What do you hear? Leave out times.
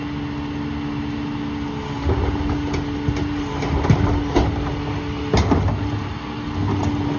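Freightliner Econic garbage truck with a McNeilus rear-loader body, its engine held at raised revs with a steady whine while the hydraulic packer cycles, with knocks and bangs of trash being handled and crushed.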